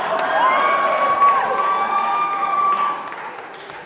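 Audience clapping and cheering, with one voice whooping: it slides up, holds a high note for about a second and drops. The applause dies down near the end.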